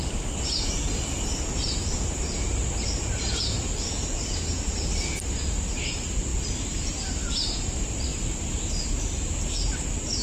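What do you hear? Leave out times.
Wetland ambience: many short bird chirps and a few falling whistled calls over a steady high-pitched insect drone, with a low rumble underneath.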